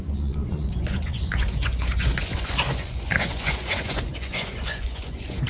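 A puppy play-fighting with a cat: faint scuffling and rustling of paws on concrete and grass, with a few short, high dog sounds scattered through.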